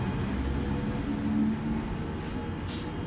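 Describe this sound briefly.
Chichibu Railway Deki 507 electric locomotive pulling out with a train of 12-series passenger coaches.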